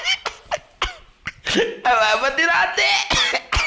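A man's voice: a few short breathy bursts in the first second or so, then a stretch of halting speech.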